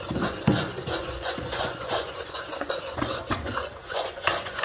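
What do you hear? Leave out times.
Spatula scraping rapidly against a cooking pan while stirring, a dense run of rasping strokes.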